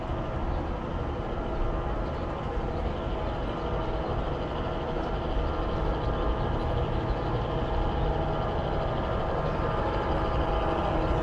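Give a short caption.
Garden-scale model train running along its outdoor track: a steady whine with the rumble of wheels on rail.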